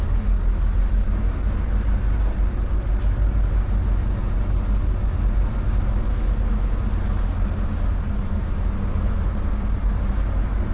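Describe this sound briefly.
Steady low drone of a Hyundai coach's engine and tyres heard from the driver's seat while the bus is under way.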